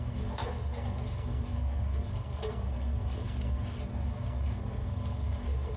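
Steady low hum with a few light, scattered clicks and taps.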